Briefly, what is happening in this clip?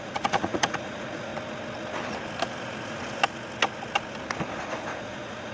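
Metal hand tools clinking and scraping against a truck's air dryer housing and valve block.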